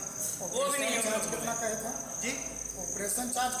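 A man's voice speaking in short, broken phrases, over a steady high-pitched whine that runs throughout.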